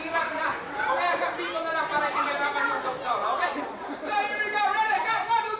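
Many people talking at once: loud overlapping chatter.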